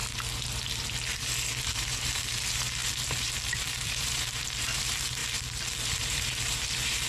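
Sliced onions sizzling in hot oil in a stainless steel wok, just put in to sauté, stirred with a wooden spatula that taps and scrapes lightly now and then.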